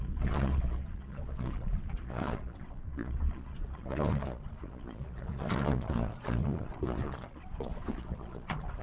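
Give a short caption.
Wind buffeting the microphone over choppy water, with irregular slaps and splashes of water against the small boat.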